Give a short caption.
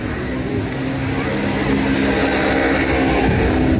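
A car driving past.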